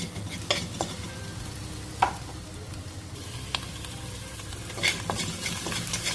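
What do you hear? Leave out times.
Minced garlic frying in oil in a wok, stirred with a spatula that taps and scrapes against the pan.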